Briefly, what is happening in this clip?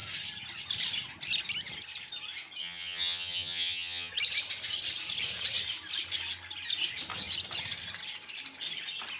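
A flock of budgerigars chattering: a dense, continuous stream of short high chirping calls from several birds at once, thinning briefly a few times.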